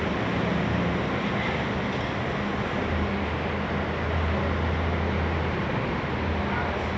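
Diesel engine of a Mercedes-Benz OH 1626 coach running at low revs as the bus manoeuvres slowly, a steady low drone that grows stronger about two and a half seconds in.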